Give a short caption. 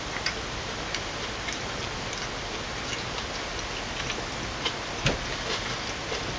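A metal fork clicking now and then against a plate while eating: a few light, scattered clicks over quiet room tone.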